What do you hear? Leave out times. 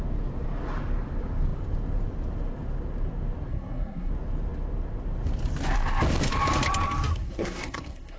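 Steady low rumble of a moving vehicle on the road.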